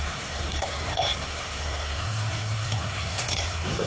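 Tofu frying in a nonstick wok on a portable gas stove: a faint steady sizzle over a low hum. A few sharp clicks come as a knife scrapes fried chili sauce from a glass jar into the pan, about a second in and again after three seconds.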